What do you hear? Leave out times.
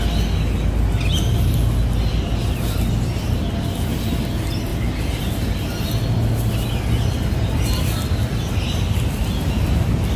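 Wild birds chirping on and off, with a steady low rumble underneath and a few light clicks.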